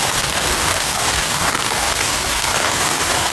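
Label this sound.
rain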